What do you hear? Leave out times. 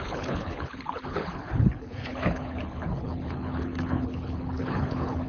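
Minn Kota Endura Max 45 12-volt electric trolling motor running at full speed with a steady hum, over water rushing past the small aluminium hull and wind on the microphone.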